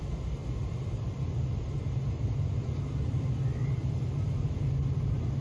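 Low engine rumble from a passing vehicle out of sight, steady and slowly growing louder.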